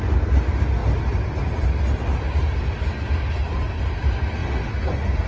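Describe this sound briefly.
Freight train cars (tank cars and centerbeam lumber flatcars) rolling past at steady speed: a continuous low rumble with wheel clickety-clack over the rails.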